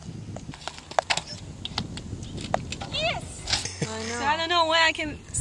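A person's voice making short wordless vocal sounds in the second half, one rising sharply in pitch, over quiet outdoor background with scattered faint clicks.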